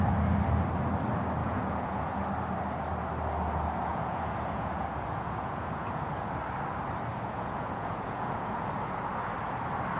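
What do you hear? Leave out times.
Steady, high-pitched chorus of crickets trilling without a break over a soft outdoor hiss.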